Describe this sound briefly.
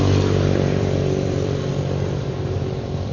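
A motor vehicle's engine hum.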